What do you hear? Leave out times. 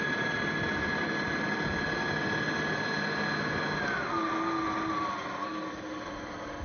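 Traxxas TRX4 RC crawler's brushed 550 electric motor and geartrain whining.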